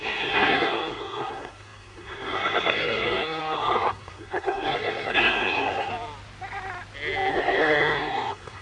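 A flock of sheep bleating, about five long, quavering bleats one after another.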